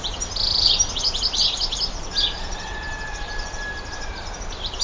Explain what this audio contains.
Soundscapes > Urban
AMBRurl Idle countryside road with chirping birds and a rooster, Makarewa, New Zealand
Recorded 09:56 25/12/25 A road near a tree plantation in the countryside. Only one car passes on the road, though a highway is a bit further away. Insects flying past occasionally. There's plenty of birds chirping throughout such as chaffinches, sparrows, and a goldfinch in the beginning, also a rooster calling. Zoom H5 recorder, track length cut otherwise unedited.